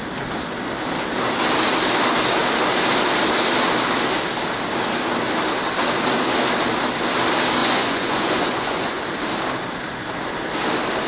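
Heavy wind-driven rain in a severe derecho thunderstorm: a steady rushing noise that rises and falls in gusts, loudest about one and a half to three and a half seconds in and again near the end.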